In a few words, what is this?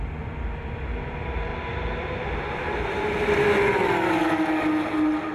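race car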